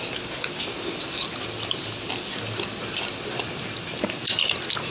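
Close-up chewing and biting of fruit pieces, soft and wet, with faint small clicks. A short run of sharper clicks comes near the end and is the loudest part.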